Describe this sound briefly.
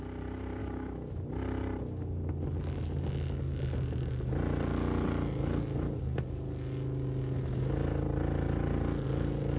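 Vehicle engine running loud and steady with a deep note, its revs shifting now and then.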